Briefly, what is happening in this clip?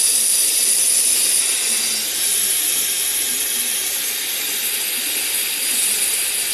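Steam cleaner jetting hot steam through a car's air-conditioning ducts.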